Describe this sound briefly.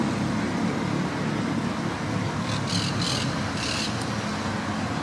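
Steady low rumble of road traffic.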